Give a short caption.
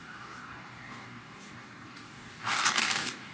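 A hard-shell briefcase being handled on concrete.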